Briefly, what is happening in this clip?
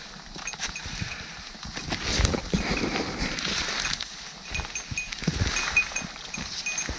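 Footsteps crunching on dry leaf litter and brushing through branches during a steep scramble, with a small bell on a pack jingling rapidly in time with the movement.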